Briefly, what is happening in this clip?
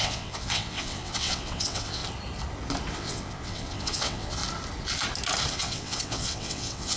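Trials bike hopping and landing on large stone blocks: sharp, irregular knocks and clatters as the wheels and frame strike the rock, several of them ringing briefly.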